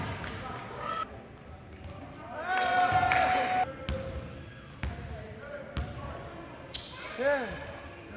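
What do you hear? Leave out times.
Live court sound of a pickup-style basketball game in a large gym: a basketball bouncing on the hardwood floor in sharp, irregular knocks, with players' indistinct voices and calls, all ringing in the hall's echo.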